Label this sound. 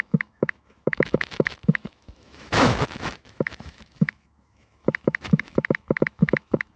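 phone keyboard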